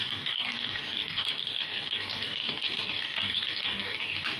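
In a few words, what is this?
frying fish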